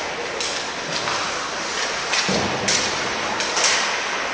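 Ice hockey play: a steady scraping hiss of skates on ice, with several sharp knocks of sticks and puck and one heavy thud about two and a half seconds in.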